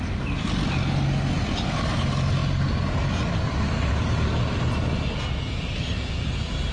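Low, steady drone of a large engine running, swelling slightly after about a second.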